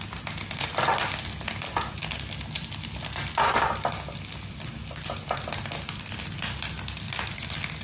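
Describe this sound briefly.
Corn kernels frying in oil in a nonstick pan: a steady sizzle with dense crackling pops.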